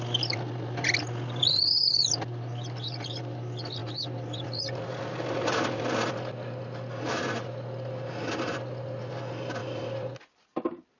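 Drill press running with a steady hum while its bit bores into a laminated wood beam, with a brief high squeal about one and a half seconds in. The running sound cuts off suddenly about nine and a half seconds in, followed by a few light knocks.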